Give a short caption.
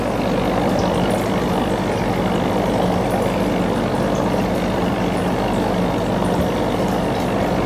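Aquarium sponge filter bubbling steadily as air rises through it, with a steady low hum underneath.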